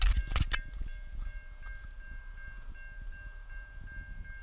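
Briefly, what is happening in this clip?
Level crossing warning bells ringing steadily.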